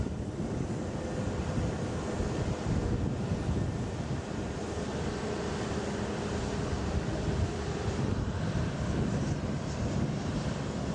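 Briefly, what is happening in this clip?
Bucket truck engine running to power the hydraulics while the Altec aerial boom is lowered and stowed, mixed with heavy wind noise on the microphone.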